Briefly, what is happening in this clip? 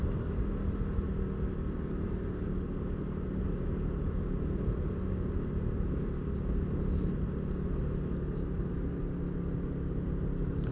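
A motor vehicle engine running steadily while travelling along a road.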